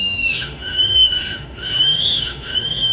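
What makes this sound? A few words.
scream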